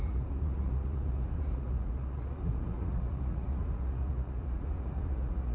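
Steady low rumble of a car's road and engine noise heard inside the cabin, as the car coasts with the engine under light load to let the overheated transmission fluid cool after a steep climb.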